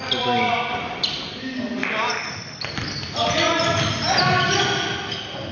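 Live sound of an indoor basketball game, echoing in a gym: players shouting, the ball bouncing on the hardwood court, and sneakers squeaking.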